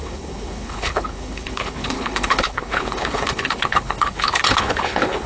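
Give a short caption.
Small plastic clicks and rattles of an aux adapter's wiring connector being handled and fitted to the back of a factory BMW E46 stereo head unit.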